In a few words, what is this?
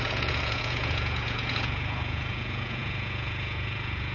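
engine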